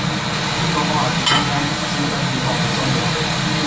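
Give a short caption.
A wok of chicken feet and pork braising in soy sauce, giving a steady cooking hiss.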